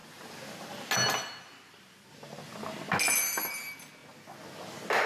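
Wooden balls rolling down a wooden ramp run and striking small metal bells, which ring out; three strikes about two seconds apart.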